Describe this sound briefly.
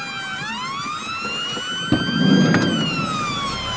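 A siren wailing, its pitch slowly falling and rising.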